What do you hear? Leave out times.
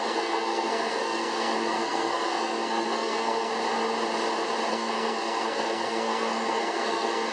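R143 subway train standing in the station, its air-conditioning and auxiliary equipment humming steadily with a few held low tones.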